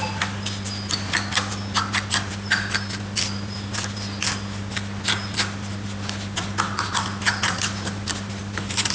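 Metal spatula mixing moist soil and distilled water into a paste in a bowl: faint, irregular scrapes and clicks several times a second as the blade drags and taps against the bowl, over a steady low hum.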